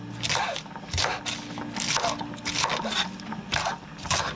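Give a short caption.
Chef's knife chopping tomato and napa cabbage on a wooden cutting board.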